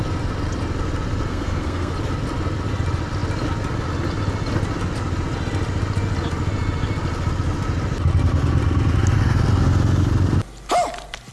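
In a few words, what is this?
motorcycle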